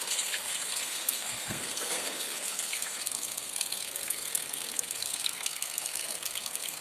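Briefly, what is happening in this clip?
Steady rain falling, with scattered sharp ticks of drops.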